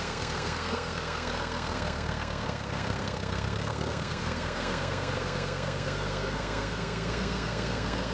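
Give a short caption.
Sonalika tractor's diesel engine running steadily under load while it drives a rotary tiller through wet paddy mud, its pitch shifting slightly.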